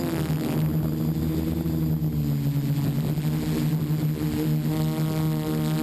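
DJI F450 quadcopter's electric motors and propellers whirring, heard from the camera mounted on the frame, the pitch wavering up and down as the motors change speed to steer and hold position.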